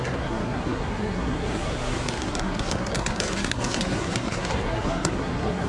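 Steady background noise of a busy indoor shopping mall, an even hiss with a few faint clicks a couple of seconds in.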